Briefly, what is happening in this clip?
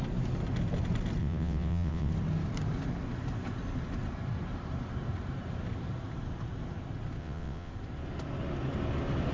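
Steady low engine and road rumble inside the cabin of a moving 1990 Honda Accord with its four-cylinder engine, no stereo playing, and a couple of faint clicks.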